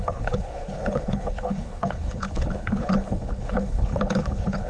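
Footsteps crunching through snow with clothing and kit rustling, heard as an uneven run of small clicks and knocks over a low rumble.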